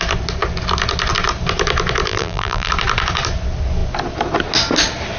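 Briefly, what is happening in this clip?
Mechanical keyboard with red linear switches clacking under a hand's key presses.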